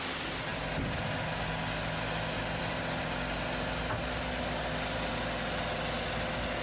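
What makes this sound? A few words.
diesel engine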